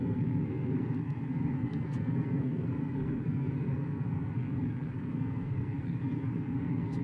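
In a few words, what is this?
jet engine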